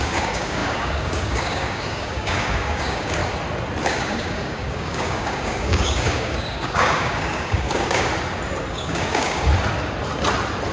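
Squash rally: the racket strikes the ball and the ball smacks off the court walls, sharp hits about once a second that ring in the echoing court.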